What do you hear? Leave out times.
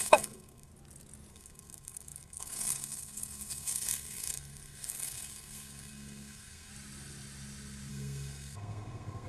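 Cookware handling while preparing food.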